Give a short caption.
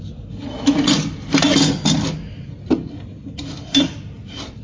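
Scattered light clicks, knocks and rubbing of a plastic laser unit against the sheet-metal frame and rails inside a Konica Minolta C6500-series copier as it is lifted out and handled.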